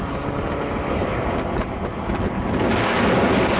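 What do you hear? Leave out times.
Car engine and tyre noise heard from a moving car at road speed, with wind rushing over the microphone in about five loud swells as other cars pass close alongside.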